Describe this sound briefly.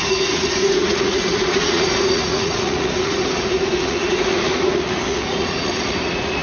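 Freight cars (tank cars and covered hoppers) rolling past on a tight curve. Their steel wheels squeal against the rail over the rolling noise of the train.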